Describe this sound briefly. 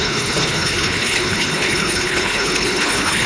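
A land train's engine running as it drives along, with steady road and wind noise.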